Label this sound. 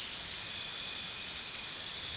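insects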